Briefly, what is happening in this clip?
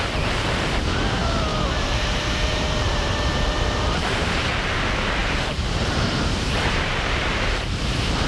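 Steady rush of wind over a helmet camera's microphone during wingsuit freefall.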